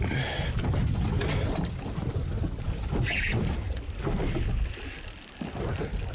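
Wind rumbling on the microphone on an open boat, uneven and gusty, easing briefly about five seconds in. A short higher-pitched sound stands out about three and a half seconds in.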